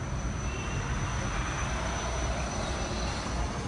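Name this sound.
background rumble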